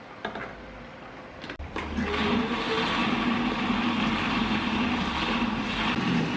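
Electric countertop blender starting about two seconds in and running steadily for about five seconds, grinding a spice paste thinned with water, then switching off. Before it start, a couple of short knocks as the jar is handled.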